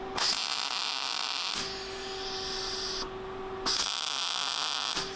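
MIG welder arc crackling and sizzling on steel in two short tack welds of about a second and a half each, with a steady hum between them.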